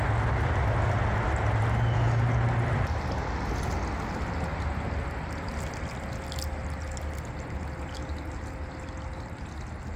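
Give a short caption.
Water pouring and trickling steadily.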